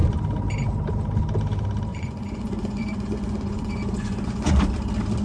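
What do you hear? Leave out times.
Boat's outboard motor running steadily while trolling.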